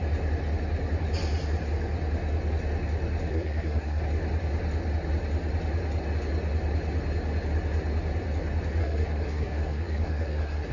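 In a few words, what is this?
diesel locomotive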